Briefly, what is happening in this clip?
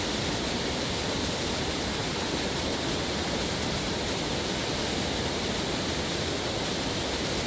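Steady rushing of river water pouring over a low dam's spillway.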